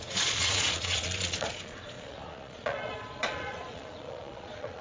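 A plastic piping cone of white gel rustling and crinkling as it is handled, then two short squeaky sounds about half a second apart.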